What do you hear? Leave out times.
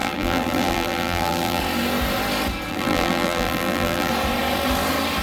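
Vintage gasser drag car's engine revving hard at full throttle as the car launches and lifts its front wheels, its pitch rising and falling.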